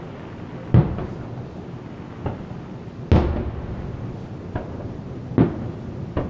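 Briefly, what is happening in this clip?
Aerial display firework shells bursting.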